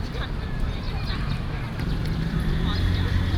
建成公園, Taipei City - in the Park
in the Park